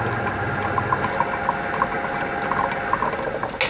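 Magnetic stirrer running under a beaker of thick nitration slurry: a steady faint hum with small irregular ticks, and one sharp click near the end.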